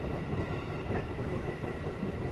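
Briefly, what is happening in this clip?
Running noise of an electric passenger train heard from inside the carriage: a steady rumble of wheels on rails, with occasional clicks over rail joints and a faint high steady whine.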